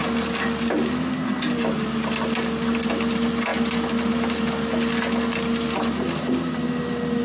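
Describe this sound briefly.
Rotary screening bucket on an excavator turning, with irregular clicks and rattles as soil and stones tumble in its mesh drum, over the steady drone of the excavator's diesel engine and hydraulic drive, whose pitch wavers briefly a few times.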